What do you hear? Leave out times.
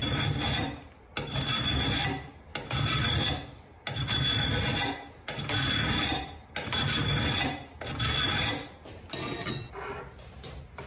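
Hand files rasping on the steel of a double-bit axe head clamped in a vise.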